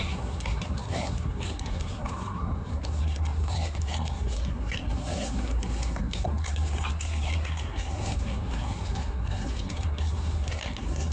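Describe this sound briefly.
An American bulldog chewing a chunk of raw meat and bone, with irregular crunches and clicks of teeth working through meat and bone, many times over.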